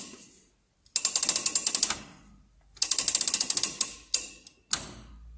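Key-winding of an 18th-century spring-driven table night clock by Jakob Bentele: the winding ratchet clicks rapidly in three bursts, one for each turn of the key, followed by two single clicks.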